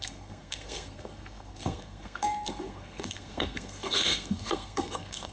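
Someone chewing and crunching crisp food close to the microphone: a run of small crunches and clicks, with one louder burst about three and a half seconds in.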